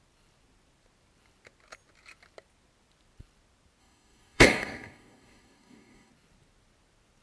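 A single loud rifle shot from a scoped bolt-action hunting rifle, about two-thirds of the way in, with a short trailing echo. A few faint clicks of the rifle being handled come before it.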